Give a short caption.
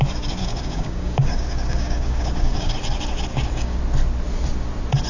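A bare stylus nib scratching across an iPad screen covered with a paper-texture film, in short repeated strokes, with small sharp taps as the pen touches down.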